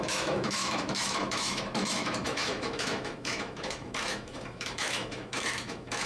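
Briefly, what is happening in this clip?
Ratchet wrench with a half-inch socket clicking rapidly as it unthreads mounting nuts, in two long runs of fast clicks with sparser clicking between and after.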